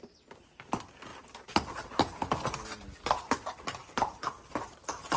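Horse's shod hooves clopping on stone pavers, a string of irregular sharp knocks starting about half a second in as the horse shifts and steps off under a rider.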